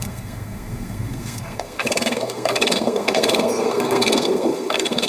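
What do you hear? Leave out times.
Small phone parts and a tweezer being handled on a workbench.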